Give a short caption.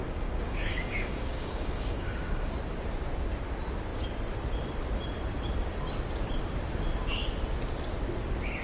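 Forest insects keeping up a steady, high-pitched drone.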